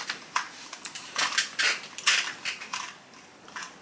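Plastic Rubik's-style puzzle cube being scrambled by hand: a run of quick, irregular clicks and clacks as its layers are twisted, thinning out about three seconds in.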